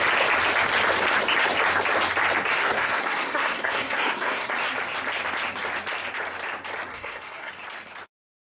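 Audience applauding, the clapping slowly dying down, then cut off abruptly near the end.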